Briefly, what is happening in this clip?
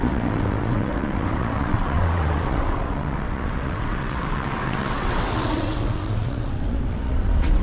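Street traffic.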